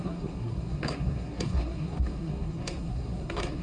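Metal tongs picking ice cubes out of a stainless steel ice bucket: several sharp clinks of ice against metal, spread out over a steady low hum.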